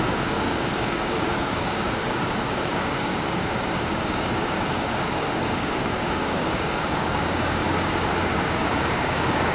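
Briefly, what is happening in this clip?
City street traffic noise, with vehicles passing close by.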